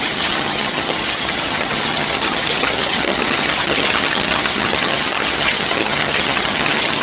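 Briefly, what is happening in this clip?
Steady rain falling on a surface.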